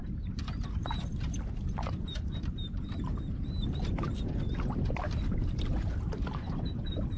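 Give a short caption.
Strong wind rumbling on the microphone, with small waves slapping and knocking against the boat's hull several times.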